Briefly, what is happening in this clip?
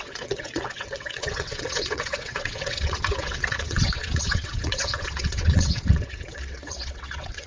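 Small fountain pump's water jets splashing and trickling steadily into a shallow turtle tank.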